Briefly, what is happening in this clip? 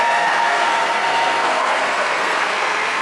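Large audience applauding as an orchestral piece ends.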